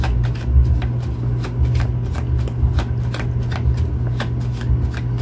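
A deck of reading cards being shuffled by hand: a steady run of light, irregular card clicks and flicks, several a second, over a low steady hum.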